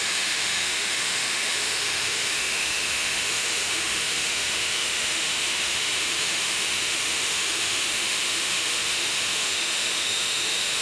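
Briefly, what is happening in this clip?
Boeing 737 turbofan engine starting.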